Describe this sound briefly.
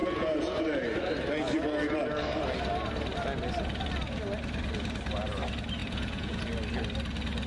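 An echoing, indistinct voice over the stadium public-address system, above the murmur of a large crowd and a steady low rumble.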